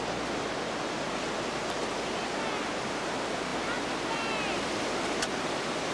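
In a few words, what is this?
ocean surf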